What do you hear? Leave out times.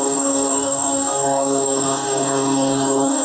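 Quadcopter's brushless Emax MT2204 motors spinning 5040 bullnose propellers in flight, a steady whine.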